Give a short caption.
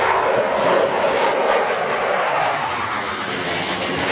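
Eurofighter Typhoon fighter jet's twin turbofan engines passing low overhead: the jet noise swells quickly, is loudest as the aircraft goes over, with a sweeping, phasing rush as it passes.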